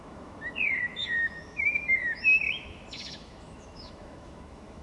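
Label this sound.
blackbird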